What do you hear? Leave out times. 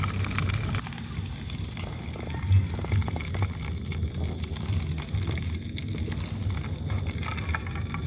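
Hot oil sizzling and bubbling as food deep-fries in a small metal pot over a camp stove, with a few sharp clinks of tongs against the pot and plate.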